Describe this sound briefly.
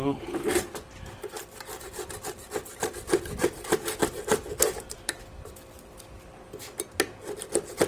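Hand scraper scraping the remains of an old decal off a 15 HP Johnson outboard's engine cover, in many short rasping strokes with scattered clicks.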